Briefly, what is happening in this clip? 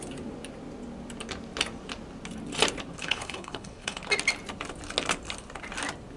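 Keys jangling and a key clicking and scraping against a door's metal cylinder lock as it is fitted into the keyhole.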